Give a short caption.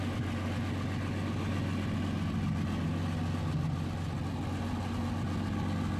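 Jagdpanther tank destroyer's Maybach V12 petrol engine running at a steady idle, a low continuous rumble.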